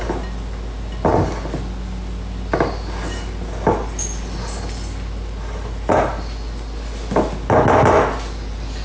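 Silicone spatula scraping and knocking against a glass mixing bowl while folding thick batter: a handful of separate strokes a second or so apart, with a louder quick clatter of knocks near the end.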